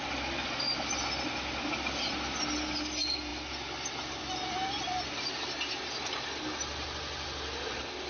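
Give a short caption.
Heavy diesel construction machinery running, its low engine drone easing off and coming back several times, with scattered short metallic squeaks and clanks.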